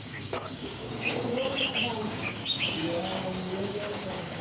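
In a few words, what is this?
insects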